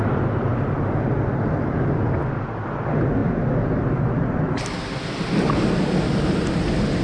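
Steady rumble of a waterfall mixed with water sloshing around a half-submerged camera, muffled and heavy in the low end. About five seconds in the sound turns brighter and splashier.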